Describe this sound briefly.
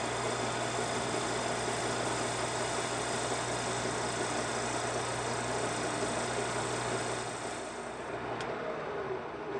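Shopsmith Mark V running a homemade sanding drum, its motor humming steadily, while a pencil spun in a cordless drill is held against the sandpaper.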